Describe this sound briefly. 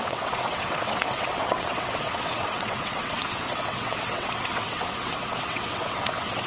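Water boiling hard over a gas flame, bubbling steadily with many small pops and crackles.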